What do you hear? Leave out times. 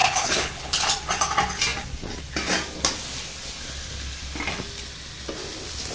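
A metal ladle scraping and knocking against a wok, in many separate scrapes and clinks, as cooked taro greens are scooped out into a steel bowl.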